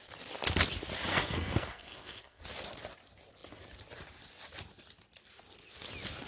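Tall grass and weeds rustling and crackling close to the microphone as someone walks through them, loudest about half a second in, with quieter rustles after and another burst near the end.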